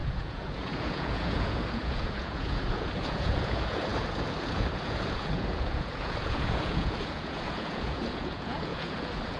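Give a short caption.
Steady wind noise on the microphone, with sea waves washing against a rocky shore.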